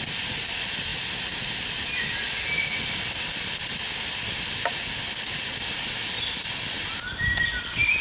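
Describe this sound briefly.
Open twig fire crackling and popping under a green bamboo tube of roasting eggs, with a steady high hiss of steam and sizzling from the heated bamboo.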